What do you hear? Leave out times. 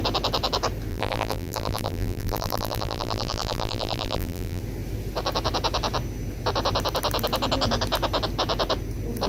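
Southern red-billed hornbills calling: a series of rapid clucking bursts, some short and some drawn out, repeating over and over.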